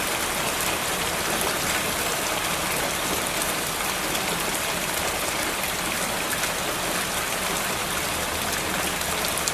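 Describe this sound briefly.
Steady rain falling: an even hiss dotted with many small drop ticks, holding level throughout.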